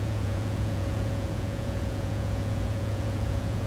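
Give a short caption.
Steady noise of a C-130's turboprop engines and rushing air inside the cargo bay with the rear ramp open in flight: a constant low drone with a faint higher whine that fades in and out.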